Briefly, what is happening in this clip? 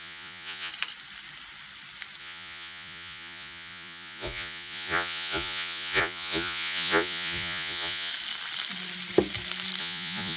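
Carrot strips and onions sizzling in a large wok while a metal ladle and spatula stir them, scraping and clinking against the pan.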